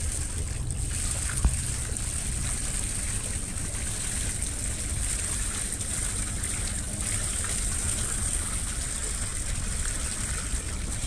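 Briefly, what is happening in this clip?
Steady rushing and splashing of water stirred up by a large tanker barge moving past close by in a narrow canal. Under it runs a low rumble, over it a steady high hiss, and a few sharp clicks come through.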